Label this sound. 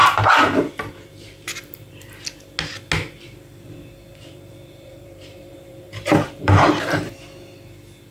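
dog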